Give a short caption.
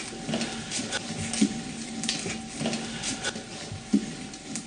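Scattered light rustles and taps of objects being handled, irregular and short, over a faint steady hum.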